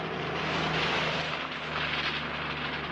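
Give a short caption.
Open-top Jeep driving on a dirt track.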